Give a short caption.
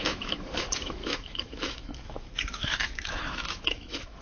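A person eating raw seafood: wet chewing and many short mouth clicks.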